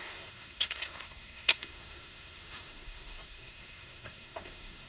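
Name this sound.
impact driver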